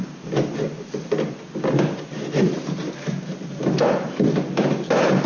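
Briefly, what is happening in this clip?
Hands working in an SUV's rear cargo area: irregular knocks, clicks and rattles as wiring, trim and tools are handled.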